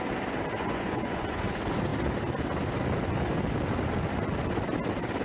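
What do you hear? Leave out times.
Military helicopter in flight, heard from aboard: steady, loud rotor and turbine noise with a faint steady whine.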